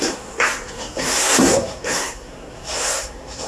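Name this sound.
exercise mat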